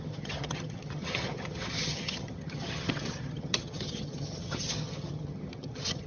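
Paper rustling and light clicks from handling tags and a small paper envelope pulled from a journal's pockets, with a few sharper ticks scattered through.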